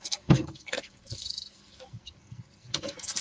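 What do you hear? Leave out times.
Distilled water squirted from a wash bottle through a funnel into a glass round-bottom flask, in short hissing spurts, with a few sharp clicks and knocks of glassware being handled.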